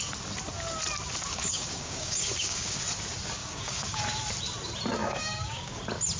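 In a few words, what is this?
animal calls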